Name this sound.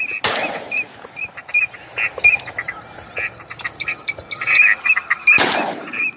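shotgun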